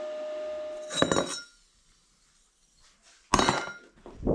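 Metal parts clinking and clanging on a workshop bench. A steady hiss with a held tone stops about a second in, a short clink follows, then after a quiet stretch comes one sharp ringing metal clang and a few lighter knocks near the end.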